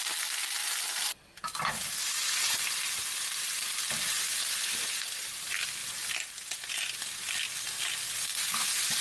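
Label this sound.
frying pan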